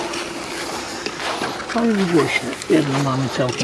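A low voice murmuring a few indistinct words over quiet outdoor background, with a couple of faint clicks. It follows a firecracker bang, whose echo is still fading at the very start.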